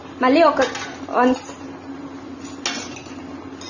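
A spatula stirring raw mutton, onions and chillies in a metal pot, scraping and clinking against the pot's sides in short irregular strokes.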